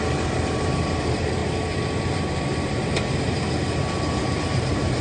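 Large truck-mounted wood chipper running under load, chewing through dry wood with a steady heavy drone. A few sharp knocks come through it.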